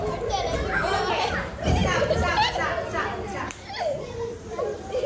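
A group of young children's voices chattering and calling out all at once, several voices overlapping with pitches sliding up and down. A single sharp click stands out about three and a half seconds in.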